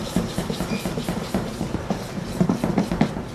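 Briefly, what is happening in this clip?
Batter being mixed by hand in a stainless steel bowl: a utensil scrapes and rubs against the metal in quick, irregular strokes.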